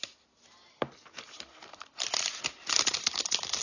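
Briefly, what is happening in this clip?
Protective wrapping being peeled off a new iPad mini.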